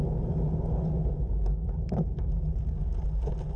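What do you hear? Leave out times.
Wind rushing over a bike-mounted camera's microphone, with tyre and road rumble, during a fast bicycle descent.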